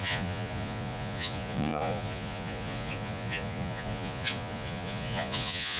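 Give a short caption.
Scattered small clicks and knocks of objects being handled.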